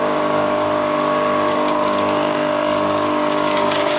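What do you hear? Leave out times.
Homemade wooden corn sheller running steadily under power while shelling corn.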